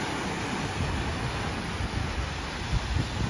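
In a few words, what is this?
surf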